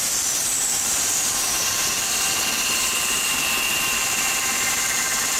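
A 12-volt car sound system with a large speaker array playing at extreme volume, recorded as a steady, heavily distorted wall of noise with a few high tones running through it.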